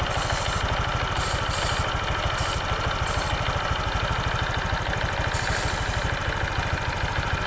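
A scooter engine idling steadily with its CVT belt and pulleys exposed, while an aerosol can of belt dressing hisses in about six short spray bursts onto the drive belt. The belt is being treated to stop its squeal.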